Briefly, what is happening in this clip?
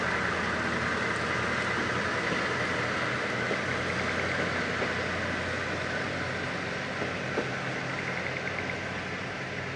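Kominato Railway diesel railcar idling at the station.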